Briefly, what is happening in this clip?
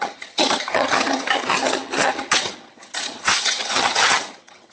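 Texas Heeler puppies playing on a concrete floor: an irregular clatter of claws scrabbling and chew bones and a plastic tub being knocked about.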